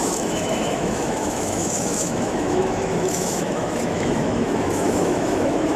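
Steady murmur of a busy mall food court: many voices and hall noise blending into one even din, with a few short crinkles of plastic food-handling gloves.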